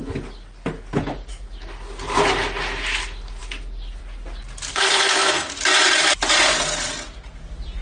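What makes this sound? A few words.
pouring kibble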